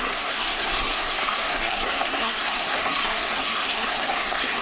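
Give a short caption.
Steady flowing-water sound like a running stream: an even rushing noise that never rises, falls or breaks.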